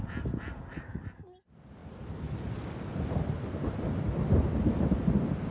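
Heavy rain falling steadily on water and plants, with a low rumble. It fades in after a brief drop-out about one and a half seconds in. Before the drop-out there are a few short duck quacks.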